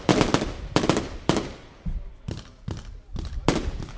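Consumer fireworks battery firing: a rapid series of sharp bangs from shots bursting overhead, several in quick succession at the start, a quieter stretch of smaller bangs in the middle, then loud bangs again near the end.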